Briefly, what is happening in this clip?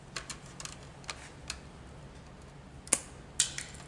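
Hand wire stripper clicking and snipping on insulated copper wires as they are cut and stripped: a scatter of sharp clicks.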